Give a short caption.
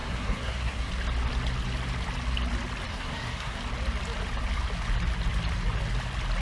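Water gushing steadily into a concrete channel from an inlet, churning and splashing.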